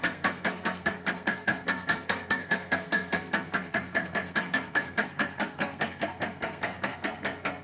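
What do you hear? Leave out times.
Montabert hydraulic breaker on an excavator hammering rock.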